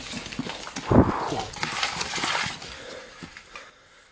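The echo of a huge firecracker blast dies away while the pieces of a blown-up shed come down and hit the ground in scattered knocks and thuds. The heaviest thud lands about a second in, and the knocks thin out toward the end.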